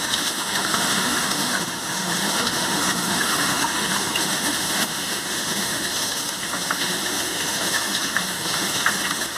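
Tap water running steadily through and over a dishwasher spray arm held under the faucet, splashing into a stainless steel sink: the arm is being flushed to check its jets for blockages.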